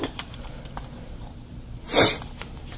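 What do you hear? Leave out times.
Handling sounds of a hand sewing awl and a leather belt: a few scattered clicks and taps as the metal awl and waxed thread are worked through the stitch.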